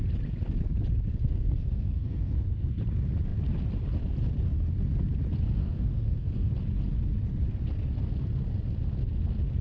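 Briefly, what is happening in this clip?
Wind buffeting the microphone of an action camera on a selfie stick in a gliding paraglider, a loud low rush of noise.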